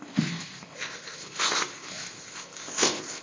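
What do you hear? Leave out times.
Clear plastic wrapping being crinkled, pulled and torn off a cardboard box by hand: irregular rustling with many sharp, loud crackles.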